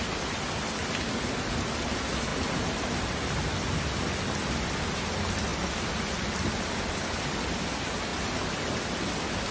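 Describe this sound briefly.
Heavy rain pouring steadily onto a flooded street, an even, dense hiss of drops splashing into standing water.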